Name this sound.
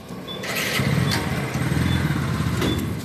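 vehicle engine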